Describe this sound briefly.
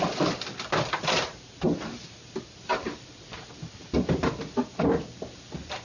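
Cardboard box and plastic packaging of a toy RC helicopter being handled and opened: irregular rustling, scraping and light knocks.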